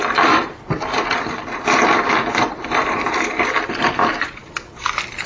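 A ring of keys jangling and rattling as it is handled, with a few sharp metallic clicks near the end as a key is brought to a fire alarm pull station's lock.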